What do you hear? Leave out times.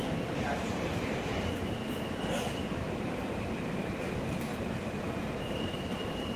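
Interior of an R160A New York subway car running at speed between stations: a steady rumble of wheels on track and car noise, with a faint high whine that comes and goes.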